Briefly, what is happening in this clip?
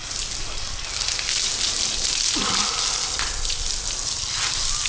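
Hissing spray and scratchy scrubbing on an elephant's hide as it is washed.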